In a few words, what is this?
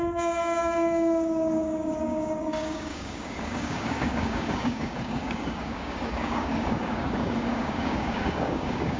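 train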